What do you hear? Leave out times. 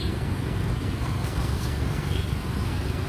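Steady city road traffic heard from a moving vehicle, with motorcycles and cars running close by, under a low continuous rumble.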